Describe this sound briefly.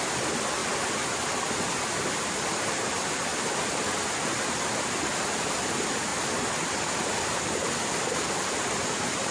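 Mountain stream swollen by heavy rain and running fast, a steady rushing roar of water.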